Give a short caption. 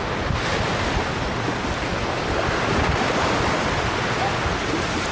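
Small waves washing on the shore, with wind, as a steady rushing noise that rises and falls gently.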